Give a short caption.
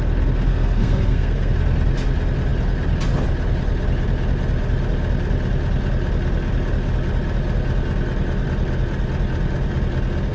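Engine and running noise of a 1997 Isuzu Cubic KC-LV380L city bus, heard from inside the bus.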